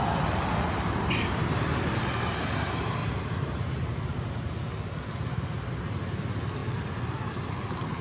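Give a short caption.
Road traffic going by.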